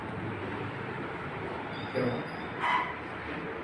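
A dog barks twice over steady background noise: a short yip about two seconds in, then a sharper, louder bark near three seconds.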